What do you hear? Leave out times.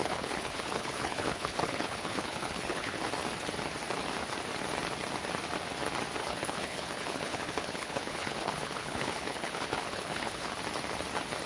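Steady rain falling on wet pavement, a dense even patter of many individual drops.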